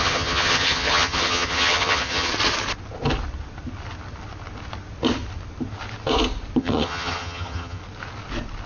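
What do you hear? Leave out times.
Hands working on small parts during a repair.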